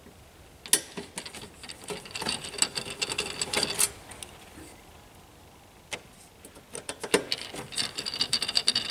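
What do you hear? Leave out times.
A screwdriver turning screws out of a laser printer's sheet-metal rear panel: stretches of scraping, clicking and squeaking as each screw is backed out, with quiet gaps between screws.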